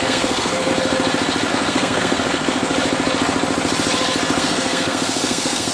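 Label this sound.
sawmill engine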